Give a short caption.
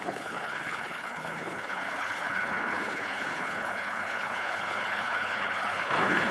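New Holland 8560 tractor's diesel engine running steadily under load while pulling a reversible plough through the soil.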